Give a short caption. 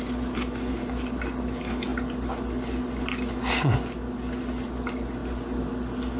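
A man biting into and chewing a Nutella-and-banana sandwich on cinnamon bread: faint soft mouth sounds and small clicks over a steady low hum.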